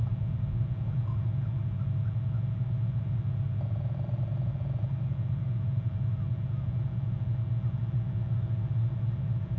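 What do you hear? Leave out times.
Steady low rumble that does not change, with a faint steady hum above it and a few faint short chirps.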